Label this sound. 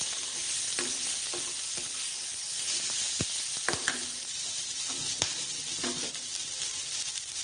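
frying food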